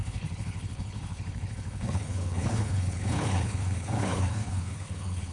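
Suzuki GS500's air-cooled parallel-twin engine idling steadily. About one and a half seconds in it is revved with three quick throttle blips, each rising and falling in pitch, then it settles back to idle.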